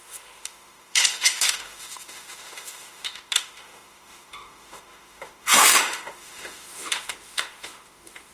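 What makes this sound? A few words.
power tool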